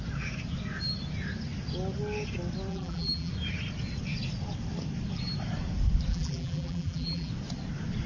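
Outdoor bird chatter: short chirps and one high note repeated about every second and a half, over a steady low rumble, with a brief low thump about five and a half seconds in.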